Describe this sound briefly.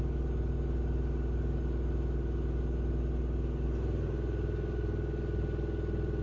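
Miele front-loading washing machine running, its drum turning with a steady mechanical hum and a thin high whine.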